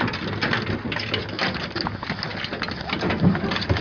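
Dry fallen leaves crackling and rustling under beagles' paws as they scramble out of the dog box and run about, with many small irregular clicks.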